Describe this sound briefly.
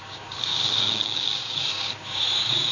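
A hand-held steel chisel scrapes and cuts a spinning wooden workpiece on a lathe, over the lathe's steady low hum.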